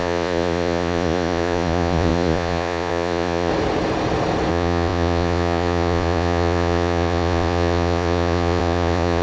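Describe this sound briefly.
A 2015 Caterpillar D6T LGP bulldozer's diesel engine idling steadily.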